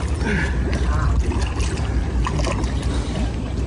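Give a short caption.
Water sloshing and splashing around a landing net holding a large Mekong catfish in shallow lake water, as a man wades beside it, over a steady low rumble.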